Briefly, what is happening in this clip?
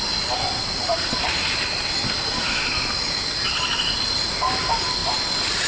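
Steady high-pitched chorus of crickets and other night insects, with a few sharp clicks.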